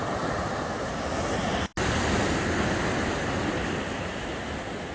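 Waves breaking on a sandy beach, a steady rush of surf with wind on the microphone, cut off for an instant about two seconds in.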